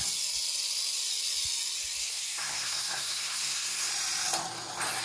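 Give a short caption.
A cheap Chowkin Mowang copy of a Tamiya Spin Cobra mini 4WD car runs laps on a plastic track. Its small front-mounted electric motor and gears whine steadily over a continuous clattering of the chassis and rollers against the track.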